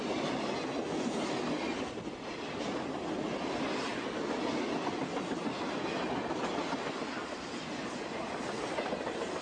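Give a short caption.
Freight train of loaded flatcars rolling past, a steady heavy rumble with wheels clattering over the rail joints and some wheel squeal.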